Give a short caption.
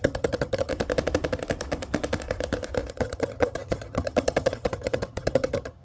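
Fingertips and nails tapping quickly on a paperback book, on its page edges and its card cover: a fast, continuous run of small taps.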